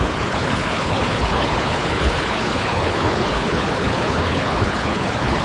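Rushing water of a rocky waterfall stream, a steady even roar with no breaks.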